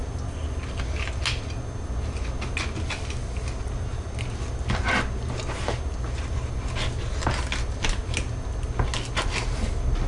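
Fillet knife cutting through a snapper's flesh and rib bones on a plastic cutting board: a run of irregular small crunches and clicks, more of them in the second half, over a steady low hum.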